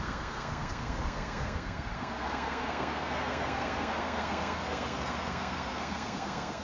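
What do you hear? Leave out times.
A heavy vehicle's engine rumbling.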